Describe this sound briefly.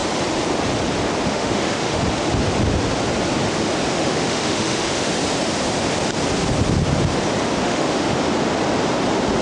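Hurricane-force wind blowing hard through thrashing trees: a loud, steady rushing noise, with a few low thumps of wind buffeting the microphone.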